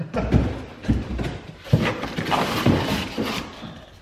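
Cardboard packing being handled: a shipping box and a cardboard insert scraping and rustling as they are pulled apart and lifted out, with several dull knocks and thuds.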